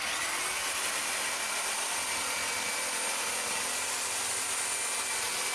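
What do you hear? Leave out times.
Corded reciprocating saw cutting through a 6x6 wooden post. A few low handling knocks come first.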